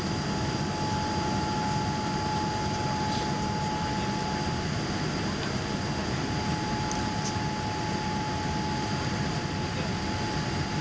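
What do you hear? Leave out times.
Steady cabin roar inside a Boeing 787-8 airliner climbing after takeoff: jet engine and airflow noise heard over the wing, with a steady whining tone above it.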